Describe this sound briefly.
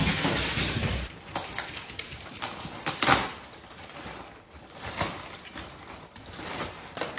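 Wrapping paper rustling and crinkling as rolls are handled and unrolled, with many small clicks and light knocks.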